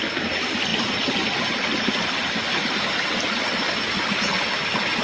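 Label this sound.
stream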